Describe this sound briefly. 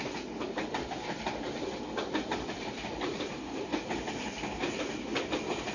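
KA Sancaka passenger train's carriages rolling past, their wheels clattering over the rail joints in a run of clicks.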